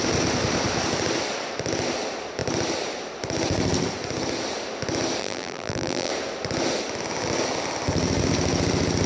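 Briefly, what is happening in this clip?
Many machine guns firing at once in continuous, overlapping fire.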